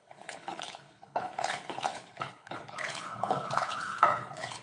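A ladle stirring thick sambar in a pressure-cooker pot, with irregular scrapes and light knocks against the pot and the stew sloshing.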